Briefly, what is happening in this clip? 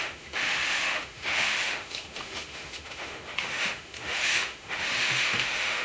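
Spatula stirring and scraping soft cookie dough in a glass mixing bowl, working in the added milk.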